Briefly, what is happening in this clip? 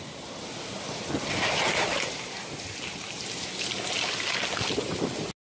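Heavy rain driven by gusting storm wind: a steady rushing noise that swells and eases, with wind buffeting the microphone.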